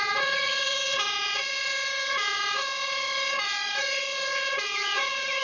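Austrian fire truck's two-tone siren, sounding steadily and switching back and forth between a higher and a lower pitch, one full cycle about every second and a bit.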